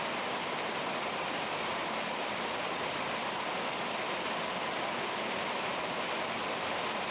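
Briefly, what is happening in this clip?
Heavy rain pouring steadily onto broad leaves and undergrowth, an even, unbroken hiss.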